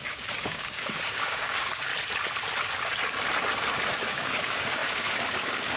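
A steady stream of water gushing into a large metal basin full of live eels, splashing and churning as hands rinse the eels.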